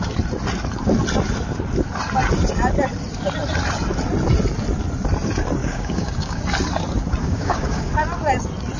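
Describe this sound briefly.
Wind buffeting the microphone over choppy sea water from an open boat.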